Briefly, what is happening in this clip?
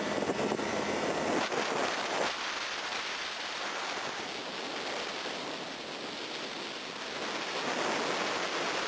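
Motorcycle riding at speed, heard as a steady rush of wind on the microphone over the running engine.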